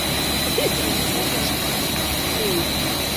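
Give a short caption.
Corn puff snack extrusion line running steadily: an even machine noise with a constant high whine.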